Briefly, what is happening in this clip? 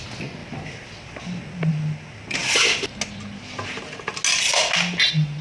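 Steel ruler, square and tape measure clinking and sliding on glazed ceramic floor tiles, with pencil strokes scraping along the ruler as a tile is marked for cutting. The sound comes as irregular clicks and short scrapes, with quiet gaps between them.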